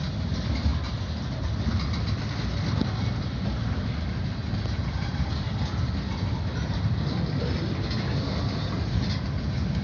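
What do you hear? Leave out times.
Freight cars (boxcars and tank cars) of a Norfolk Southern train rolling past on the rails with a steady rumble of wheels on track, the train slowing to stop in a siding.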